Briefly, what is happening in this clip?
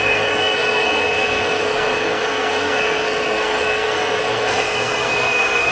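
Fuji Semi-PRO 2 HVLP spray system's turbine running steadily, a vacuum-like motor whine with a steady high tone, as it blows air through the hose and spray gun while paint is sprayed.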